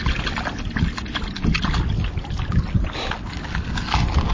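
Shallow seawater splashing and trickling, with irregular low thuds.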